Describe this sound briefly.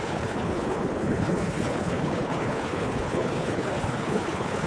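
Steady rush of sea waves and wind buffeting the microphone.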